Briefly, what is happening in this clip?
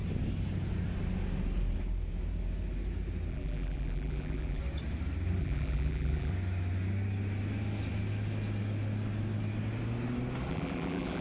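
Road traffic passing close by: cars, a light truck and motorcycles driving past one after another with their engines running, the low engine sound shifting as each vehicle comes and goes.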